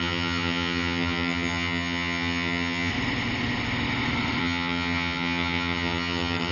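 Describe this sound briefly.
Small single-engine propeller plane's piston engine and propeller running in a steady drone, heard from inside the cabin.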